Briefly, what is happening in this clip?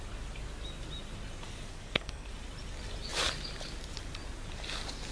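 Outdoor ambience with a low steady hum, a few faint bird chirps and brief rustling noises.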